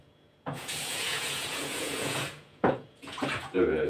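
Kitchen tap running in a single burst of about two seconds, water splashing while something is rinsed under it. It stops abruptly and is followed by a sharp knock.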